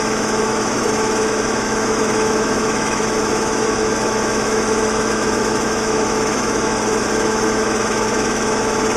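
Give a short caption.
A home-movie film projector running with a steady mechanical whir and hum.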